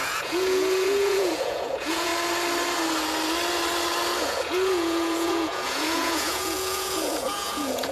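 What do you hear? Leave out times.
Small electric motor of a remote-control toy vehicle whining, starting and stopping over and over, its pitch sagging now and then under load.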